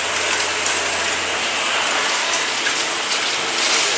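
Steady, even background hiss with a few faint ticks; no distinct chopping or knocking.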